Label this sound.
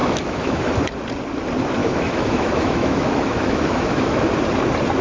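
rushing noise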